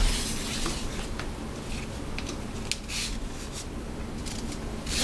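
Nylon sling webbing rasping as it is pulled through a tri-glide buckle and the rifle stock's sling slot in several short pulls, with light clicks of handling.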